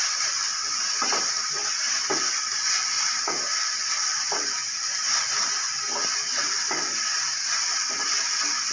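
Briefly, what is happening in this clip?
Chopped onions sizzling in hot oil in a metal kadai, with a steady hiss.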